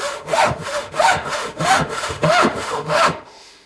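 Hand saw crosscutting a clamped softwood board in steady back-and-forth strokes, a rasp roughly every half second, stopping about three and a half seconds in.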